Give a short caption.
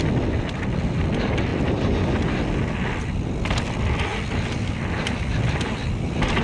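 Wind buffeting the microphone of an action camera on a mountain bike riding fast down a dirt forest trail, a steady low rumble with the tyres rolling on dirt and scattered knocks and rattles from the bike over bumps.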